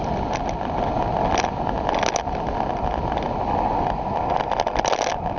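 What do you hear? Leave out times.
Wind rushing over the microphone of a camera on a moving road bike: a loud, steady noise, with frequent short knocks as the road jolts the camera.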